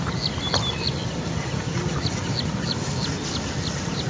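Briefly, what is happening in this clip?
A bird calling.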